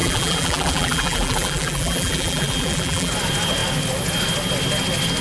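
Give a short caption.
Boeing CH-46 Sea Knight tandem-rotor helicopter taxiing with its rotors turning. Its twin turboshaft engines give a steady high whine over the rotor rumble, and the sound grows louder over the first two-thirds as it comes closer.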